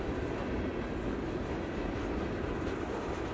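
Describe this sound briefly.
Freight cars rolling steadily past: a continuous, even rumble and clickety-clack of steel wheels on rail from a long mixed train of boxcars, flatcars and tank cars.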